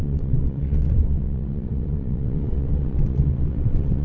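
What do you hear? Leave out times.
Car driving steadily at road speed: a continuous low rumble of tyres on asphalt and engine.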